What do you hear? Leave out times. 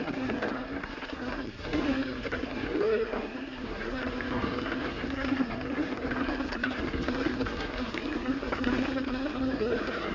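Mountain bike riding down a loose, rocky dirt trail: tyre and trail noise with bike rattle, over a steady droning hum.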